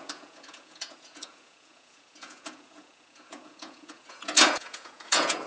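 Handling noise from refitting the sheet-metal access panel on a heat pump's outdoor unit: small ticks and clicks of metal and tools, with a sharp knock at the start and two more a little before the end.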